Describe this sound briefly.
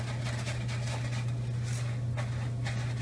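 Kitten scratching and digging in granular cat litter: a run of short, faint scratchy rustles, over a steady low hum.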